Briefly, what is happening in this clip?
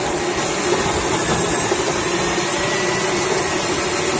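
KitchenAid stand mixer driving its food processor attachment, dicing potatoes.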